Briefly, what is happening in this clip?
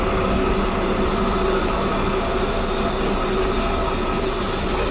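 City buses and trolleybuses in street traffic at a kerbside stop, running steadily, cut together from several clips.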